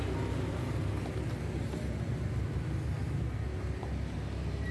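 A steady low rumble, like a motor vehicle engine running.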